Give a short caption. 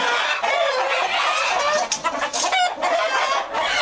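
A large flock of White Plymouth Rock chickens, hens and roosters, clucking and calling continuously in a dense, overlapping chorus.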